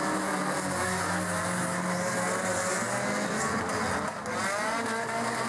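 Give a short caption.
Several small race-car engines running hard at once in a figure-eight race. Their overlapping pitches keep rising under throttle and dropping as the drivers shift and lift.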